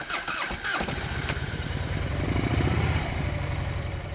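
Motorcycle engine being started: a short burst of cranking, then it catches about a second in, revs up briefly and settles back toward idle.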